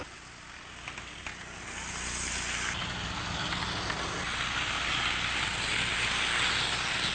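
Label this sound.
model train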